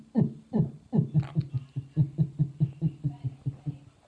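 Beatboxing: short, low, pitched vocal hits that drop in pitch, about two or three a second, then a faster, even run of low hummed hits about five or six a second from a little over a second in.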